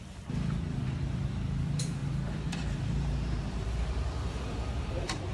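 A motor running steadily with a low hum, coming in abruptly under half a second in, with a few sharp clicks over it.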